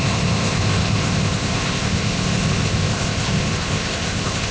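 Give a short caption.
A steady low electrical hum from a running appliance motor, with a constant hiss over it. A plastic flour bag crinkles faintly now and then as it is emptied into a steel container.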